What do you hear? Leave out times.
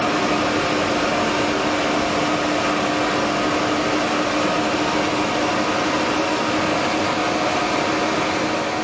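Steady, loud drilling-rig machinery noise on the drill floor.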